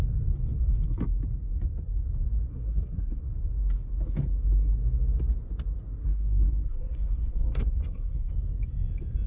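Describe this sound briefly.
Steady low road rumble of a car, heard from inside the cabin while driving, with a few light clicks.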